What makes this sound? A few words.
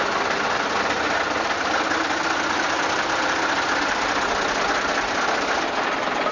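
truck engine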